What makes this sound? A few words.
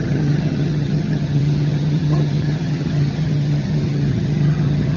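engine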